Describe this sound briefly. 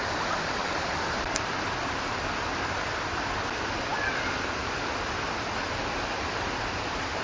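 Steady rush of a small waterfall cascading over rocks into a stream pool.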